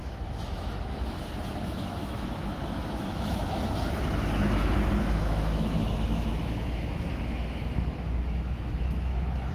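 Truck engines running as one truck passes close by, swelling to loudest about halfway through, with a loaded sugarcane truck's engine following around the bend.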